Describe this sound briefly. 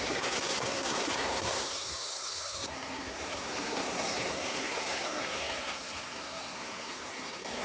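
Motorized toy brick trains running on plastic track and crashing several times: a steady motor whir and wheel rattle broken by sudden clatters of plastic bricks at each collision. The background changes abruptly several times.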